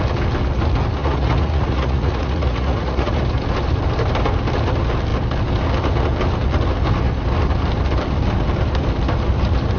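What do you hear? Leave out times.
Rain hitting a car's windshield and roof, heard from inside the cabin as a steady patter of fine ticks over the low, even rumble of the car driving on a wet road.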